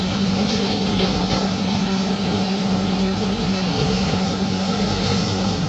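Steady electrical hum, a low tone with several higher steady tones above it, with a few faint ticks about half a second in.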